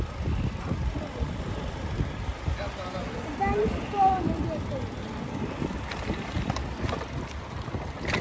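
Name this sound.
wind noise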